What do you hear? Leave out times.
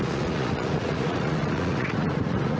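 Yamaha underbone motorcycle's single-cylinder engine running at riding speed, its pitch rising and falling gently with the throttle, under steady wind and road noise.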